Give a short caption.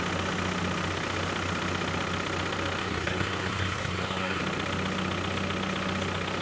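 A vehicle engine running steadily at a near-constant pitch.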